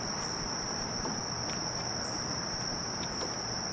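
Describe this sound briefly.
A steady chorus of insects, one unbroken shrill high-pitched tone, over an even low noise.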